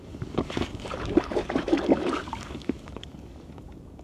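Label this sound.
pouring liquid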